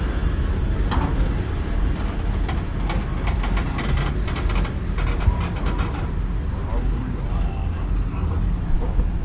Kingston ACT, Australia - Christmas Party Train Arriving
15.12.2013 ARHS ACT ran a special Christmas party train from Canberra to Tarago and back.Here it is arriving back at Canberra station led by locomotives 4403, FL220 and 4807. The sounds of the disco carriage can be heard going past as can the generator mounted in a container as the rear of the train comes to a stand before the Zoom H4n.